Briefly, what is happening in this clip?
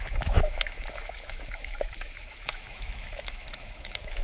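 Muffled water sloshing and gurgling picked up by a camera held underwater.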